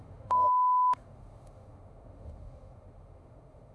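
A steady censor bleep about half a second in, masking a swear word for just over half a second. Around it, the low steady road rumble of a Lexus LS 400 on the move, heard from inside the cabin.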